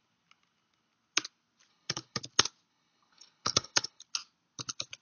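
Typing on a computer keyboard: short keystroke clicks in irregular clusters, starting about a second in after a brief quiet spell.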